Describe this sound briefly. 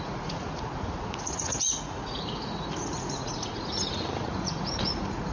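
Small songbird calling: three bursts of three or four quick, high chirps that slur downward, with softer high chirps in between.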